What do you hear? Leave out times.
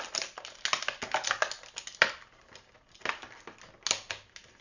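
Plastic action-figure packaging crinkling and clicking in quick, irregular handling as an interchangeable hand is worked free of its plastic tray.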